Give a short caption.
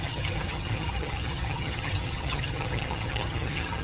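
Water trickling steadily over the lobed basins of a small cascading garden fountain.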